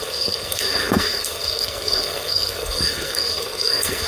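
An insect chirping steadily and high-pitched, about two chirps a second, with a few soft pops and clicks from the stew simmering in its clay pot.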